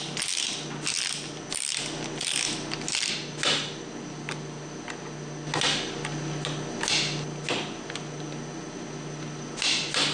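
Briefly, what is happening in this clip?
Ratchet wrench with a hex bit tightening the Allen bolts on a hydraulic motor's end plate.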